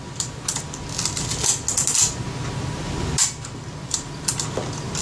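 Kodak Retina IIIc's film-advance and shutter mechanism clicking as it is worked by hand: a scatter of small, sharp clicks, the loudest about one and three seconds in. At this stage the film advance is not yet releasing at the same moment as the shutter.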